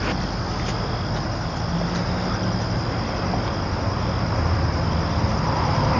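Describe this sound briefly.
Crickets chirping in a steady high-pitched trill.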